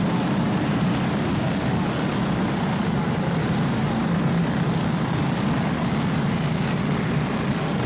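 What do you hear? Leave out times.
A pack of racing go-karts' small engines running together, a steady dense drone with no letup.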